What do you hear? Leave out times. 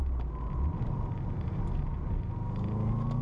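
Car engine heard from inside the cabin, driven hard at around 4,000 to 5,000 rpm with road and wind noise underneath.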